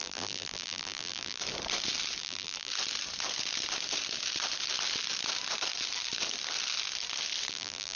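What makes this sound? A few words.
fireworks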